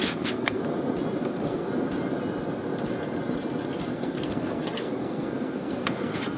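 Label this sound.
spatula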